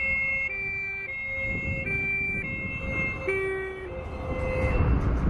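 Two-tone siren of a vintage fire truck, alternating a high and a low note about every 0.7 s as the truck drives past. The siren stops about five seconds in, leaving the truck's engine and tyre noise.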